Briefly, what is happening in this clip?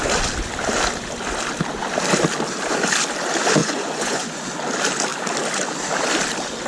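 Shallow seawater lapping and sloshing right against the microphone in an uneven, continuous splashy wash.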